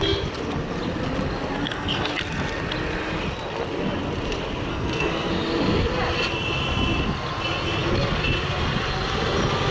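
Wind rumbling on the microphone of a moving bicycle, with street traffic around it. There are two sharp clicks about two seconds in.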